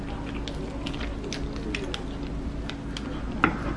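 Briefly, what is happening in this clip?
Metal chopsticks picking at a grilled cutlassfish on a plate.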